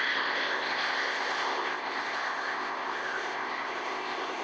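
Nitro funny car's supercharged engine running hard through a burnout, its rear tires spinning: a loud, steady noise with no let-up.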